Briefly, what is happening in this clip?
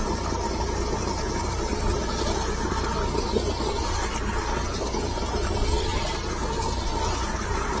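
High-pressure sewer jetter's engine and pump running steadily, an even machine hum with a faint steady tone.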